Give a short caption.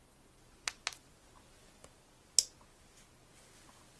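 Sharp clicks and taps from handling a 360 camera.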